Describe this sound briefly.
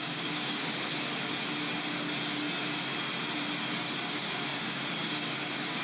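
Automatic tunnel car wash running: a steady rush of water spray and swinging cloth curtain brushes with machinery noise.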